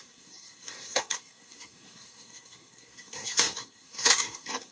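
Plastic knocks and scraping as the developing unit of a Kyocera M5526 colour laser printer is worked loose and slid out of the machine: one sharp knock about a second in, then a cluster of knocks and scrapes in the second half.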